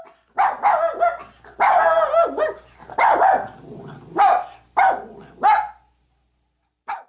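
A dog barking: a quick run of high-pitched barks and yips, one of them drawn out, followed by a single short bark near the end.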